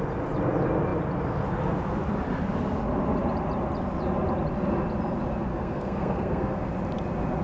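Wind blowing across the microphone: a steady, low, fluctuating rush.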